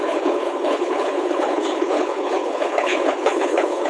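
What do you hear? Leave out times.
JCB backhoe loader's diesel engine running steadily under load as the backhoe digs, with frequent sharp knocks and clatters as the bucket scrapes through broken stone and rubble.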